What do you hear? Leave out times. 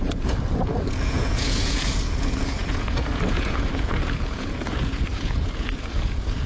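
Wind buffeting the microphone as a gravel bike rolls along a dirt road on 50 mm Goodyear Connector gravel tyres, with the tyres' crunch and a few sharp rattling clicks.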